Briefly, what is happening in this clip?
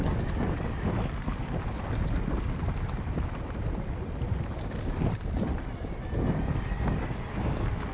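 Wind buffeting the microphone of a camera on a moving mountain bike, over the rumble of knobby tyres on a loose gravel track and frequent knocks and rattles of the bike over bumps.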